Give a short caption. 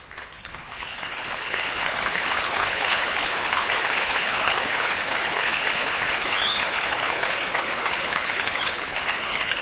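Large crowd applauding.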